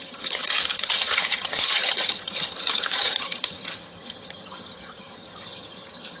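Topps Chrome baseball card pack wrapper being torn open and crinkled by hand: a burst of crackling and rustling that dies away about three and a half seconds in.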